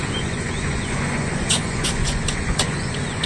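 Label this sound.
outdoor ambience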